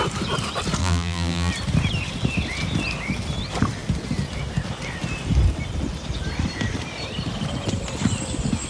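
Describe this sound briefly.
Hooves of several horses cantering and galloping on soft turf, an irregular dull drumming.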